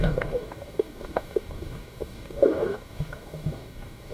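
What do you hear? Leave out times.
Muffled underwater sound picked up through an action camera's waterproof housing.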